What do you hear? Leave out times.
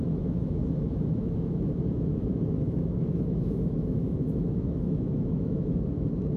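Steady cabin noise inside an Airbus A321neo in flight, the even rumble of airflow and its CFM LEAP-1A engines heard from a window seat.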